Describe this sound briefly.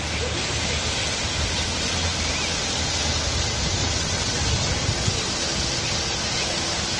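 Steady rush of falling and splashing water from a large ornamental cascade fountain and the fountain jets in its pond.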